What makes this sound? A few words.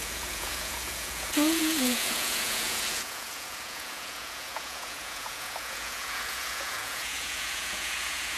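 frying food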